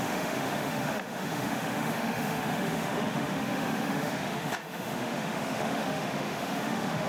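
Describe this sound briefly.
Cat 320C tracked excavator at work: its diesel engine running steadily under load as the bucket digs and scrapes through frozen soil and stones.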